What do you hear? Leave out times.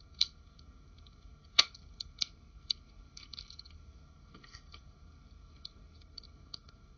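Small plastic clicks and taps as a Gao King plastic model-kit figure is handled and posed, its parts and joints being moved. The clicks come irregularly.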